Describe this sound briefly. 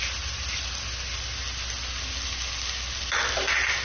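Onion, tomato and coconut masala frying in a stainless steel kadai, a steady sizzle, with chili powder just added.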